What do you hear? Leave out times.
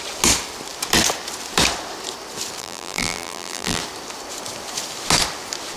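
ParangXL parang (heavy machete) chopping into a standing tree trunk about 12 cm across.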